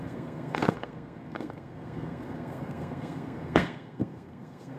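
Knife and meat trimmings knocking on a cutting board while silver skin is cut from a beef tenderloin: four short knocks, the loudest nearly four seconds in, over a steady low hum.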